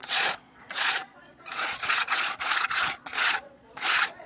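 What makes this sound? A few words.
wall scraping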